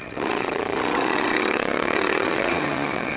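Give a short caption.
Motocross bike engine revving hard and rising and falling in pitch as the rider works the throttle, heard from a helmet-mounted camera at race pace.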